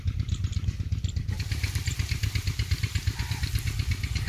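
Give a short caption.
A steady engine chugging in the background in rapid, even low pulses throughout.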